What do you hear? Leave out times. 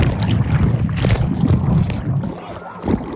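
Muffled underwater rumble of churning pool water and bubbles around a submerged camera, with knocks and sloshing against the housing.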